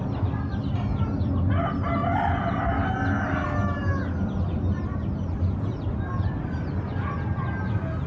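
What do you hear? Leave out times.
A rooster crowing several times, with some clucking.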